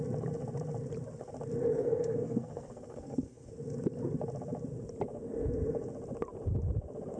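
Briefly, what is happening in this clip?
Muffled underwater water noise picked up by a submerged camera.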